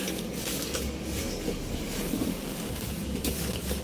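Rustling and crinkling of paper wrapping and a cardboard box being handled, with scattered small clicks and crackles.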